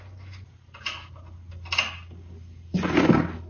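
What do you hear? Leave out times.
Wrench and hand-handling noises at a snowblower's oil drain plug: scattered clinks and rustles.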